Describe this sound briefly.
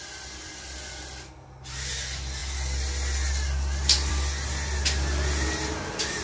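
Eachine E010 micro quadcopter's coreless brushed motors and propellers whining as it flies, the pitch wavering a little as the throttle changes.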